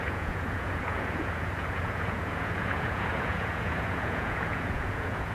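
Steady hiss of the sea washing against the rocks below, with a faint tick about two and a half seconds in.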